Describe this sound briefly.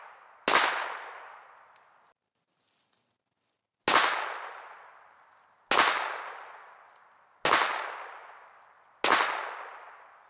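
Gunshots at an outdoor range. Ten single shots come at an uneven, unhurried pace, each with a long echoing tail.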